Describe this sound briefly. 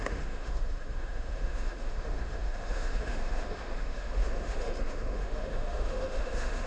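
Underwater sound picked up by a submerged camera: a steady low rumble and wash of water noise, with a few short sharp clicks scattered through it.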